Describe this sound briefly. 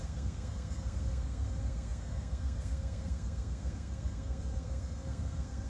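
Freight cars of a CSX crosstie train rolling past: a steady rumble of wheels on rail with a constant tone running underneath.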